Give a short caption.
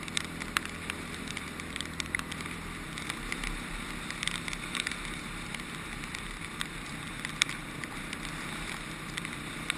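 Honda CRF250X single-cylinder four-stroke dirt bike engine running at a fairly steady pace while riding along a wet gravel track, with wind on the camera microphone. Scattered sharp clicks and knocks sound over the engine.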